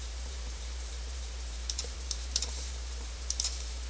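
About six scattered, sharp clicks of a computer mouse and keyboard, mostly in the second half, over a steady low hum.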